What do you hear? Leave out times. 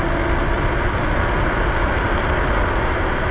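Electric bike riding at speed.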